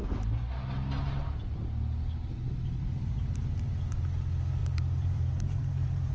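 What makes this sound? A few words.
engine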